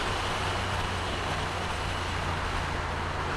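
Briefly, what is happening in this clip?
Triumph motorcycle engine running steadily at dual-carriageway cruising speed, with constant wind and tyre noise. For the latter part the bike is inside a road tunnel.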